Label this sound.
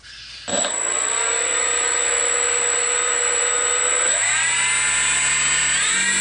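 electric motor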